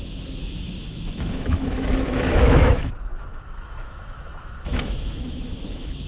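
Wind buffeting the microphone of a camera carried on a moving mountain bike, with the rumble of tyres rolling over a hard-packed dirt jump track. The rush swells up to about two and a half seconds in. The hiss then cuts off abruptly and comes back about a second and a half later.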